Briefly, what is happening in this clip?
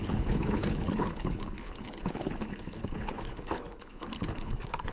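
Mountain bike clattering and rattling over rock and loose stones on a steep descent: tyres knocking on rock steps, with chain and suspension rattle in irregular, rapid knocks.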